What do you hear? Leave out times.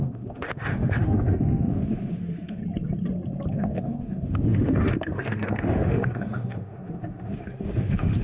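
Underwater gurgling of a diver's breathing.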